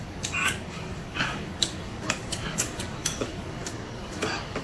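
Close-miked hot pot eating: chewing and slurping, with frequent sharp clicks of chopsticks against bowls, over a steady low hum.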